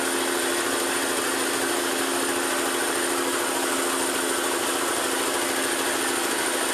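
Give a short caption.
A vehicle's engine running steadily as it drives through deep floodwater, mixed with the rush and churn of muddy water breaking against its front. The sound is constant and unchanging, a steady drone under a wide wash of water noise.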